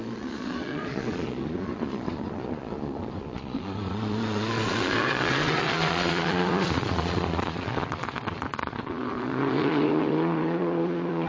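Mitsubishi Lancer Evolution rally car's turbocharged four-cylinder engine driven hard on a gravel stage, its pitch rising as it accelerates, with a rapid run of sharp crackles about seven and a half seconds in. A second burst of throttle follows and cuts off abruptly near the end.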